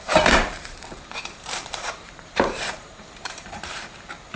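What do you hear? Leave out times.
Wooden spatula clacking and scraping against a small camping frying pan as a grilled cheese sandwich is turned and pressed. It comes as a handful of sharp knocks.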